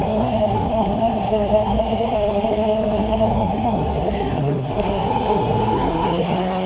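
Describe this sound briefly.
DJI Phantom FC40 quadcopter's electric motors and propellers whining in flight, heard through the GoPro mounted on it. Several close tones drift up and down in pitch as the motors change speed, over a steady low rumble of wind.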